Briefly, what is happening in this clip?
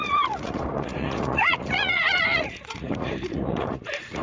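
Women's high-pitched excited squealing and laughing, in wavering bursts.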